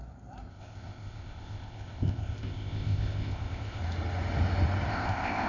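A Volkswagen sedan approaching along the road, its engine and tyre noise growing steadily louder as it nears.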